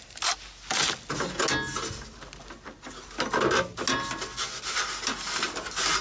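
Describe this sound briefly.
Irregular clicks, knocks and rustles of hand tools and sheet-metal parts being handled as an old Rheem gas furnace is taken apart.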